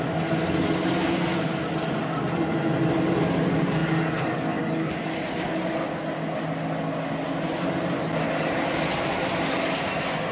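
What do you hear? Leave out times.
Industrial tire shredding machinery running: a steady, loud drone from the shredder's motor and drive, with a rough grinding noise as scrap tire rubber is torn into chips.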